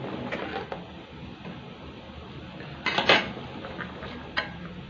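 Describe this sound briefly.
Metal ladle knocking and scraping against a metal wok as a thick coconut-milk crab curry is stirred: scattered clinks.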